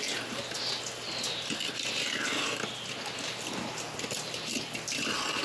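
Fillet knife cutting a large Pacific halibut's fillet off the backbone, the blade scraping and clicking over the rib bones in short, irregular strokes.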